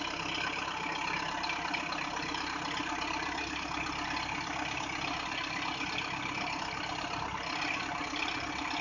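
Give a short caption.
Sonalika DI 750 tractor's diesel engine running steadily under load while the mud-stuck rear wheel is driven onto a wooden log for grip.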